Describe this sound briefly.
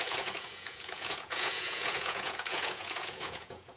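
Plastic potato-chip bag being pulled open and handled.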